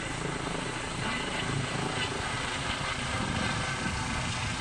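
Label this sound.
helicopter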